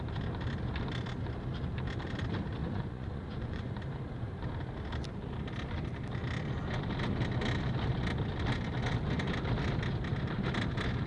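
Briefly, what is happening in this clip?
Car driving on a dirt road, heard from inside the cabin: a steady low engine and road hum.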